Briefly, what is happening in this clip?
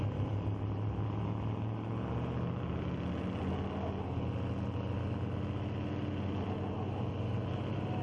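Two 1970s Ford pickup engines running hard at high, fairly steady revs as the trucks pull against each other under load.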